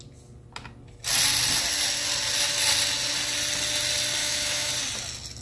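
Small cordless electric screwdriver running, backing a screw out of a laptop's bottom case: a steady motor-and-gear whirr that starts a little over a second in, lasts about four seconds and winds down near the end.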